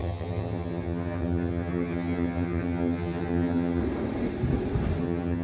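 Red Appenzeller Bahnen narrow-gauge electric train rolling past on the rails, a rumbling run that grows louder over the first few seconds as it approaches, then holds steady.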